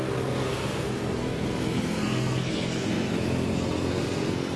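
Steady drone of heavy motorcycle traffic, many engines running at once.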